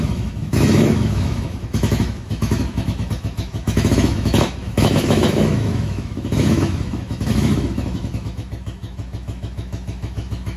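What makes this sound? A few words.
motorcycle engine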